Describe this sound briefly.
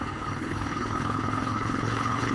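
Motorcycle engine pulling hard.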